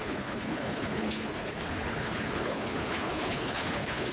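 Steady heavy rumble of a ship working through storm seas, with faint scattered rattles and knocks.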